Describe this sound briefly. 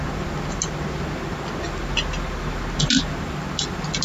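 Scattered, faint clicks from a computer keyboard and mouse, about eight in all and spaced irregularly.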